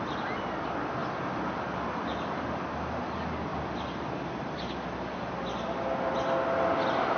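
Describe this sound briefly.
A distant train horn gives a few short two-tone blasts.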